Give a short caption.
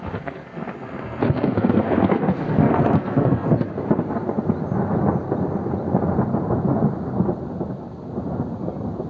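Thunder.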